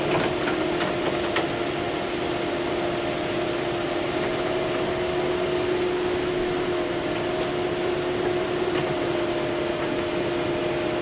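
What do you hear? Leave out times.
Excavator running steadily with a constant hum while its bucket digs in frozen ground.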